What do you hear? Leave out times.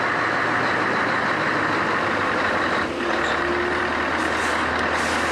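Scania R500 V8 truck engine running through an open, straight exhaust pipe.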